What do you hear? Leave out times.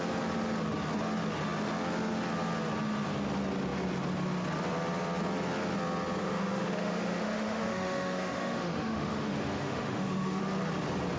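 Snowmobile engine running under throttle, its pitch rising and falling several times as the speed changes.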